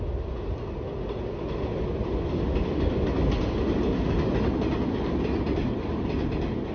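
Recorded New York City subway train arriving at a station: a steady rumble of wheels on rail with clattering over the joints, building a little toward the middle.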